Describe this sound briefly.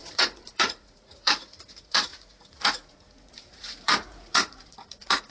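Mallet striking a wood-carving chisel as it cuts into a block of wood.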